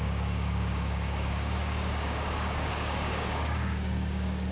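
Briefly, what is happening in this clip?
Car engine and road noise heard from inside the cabin while driving.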